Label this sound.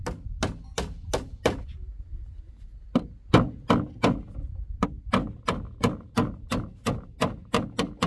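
tool strikes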